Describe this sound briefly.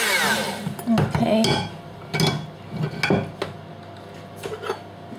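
Electric hand mixer beating flour into cake batter.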